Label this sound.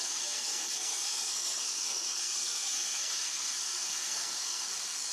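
steam locomotive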